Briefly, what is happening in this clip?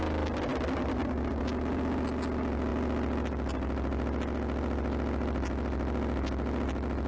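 Aprilia Tuono V4 motorcycle's V4 engine, heard from the rider's helmet camera.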